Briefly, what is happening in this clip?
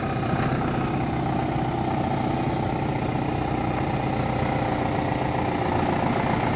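Small tractor engine running steadily at idle.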